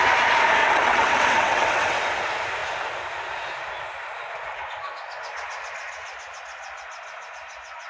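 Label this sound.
train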